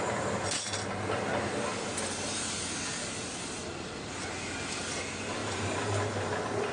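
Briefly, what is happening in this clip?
Belt-driven flywheel power press cutting steel knife blanks from strip: a quick run of sharp metal clanks from the ram and die over the steady hum of the running machine.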